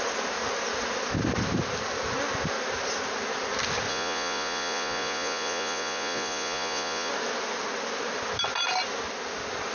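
Honeybees humming steadily over an open hive. A low bump comes about one and a half seconds in, and a louder, brief clatter of wooden hive frames being pried and shifted comes near the end.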